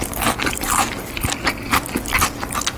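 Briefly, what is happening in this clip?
Person biting into and chewing a crispy BBQ Golden Olive fried chicken drumstick, the fried batter crunching throughout.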